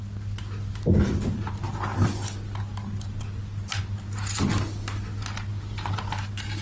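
Small plastic clicks and knocks of a yellow K-type thermocouple mini-plug being fitted into a handheld thermometer's socket, with handling rustle of the device and probe wire; the sharpest click comes about three and a half seconds in. A faint steady low hum runs underneath.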